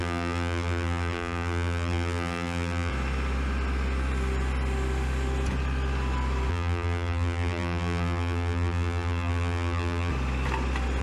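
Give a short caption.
An engine running steadily: a constant, loud low drone with an even, unchanging pitch.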